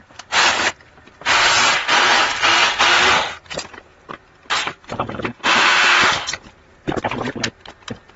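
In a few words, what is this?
metal shear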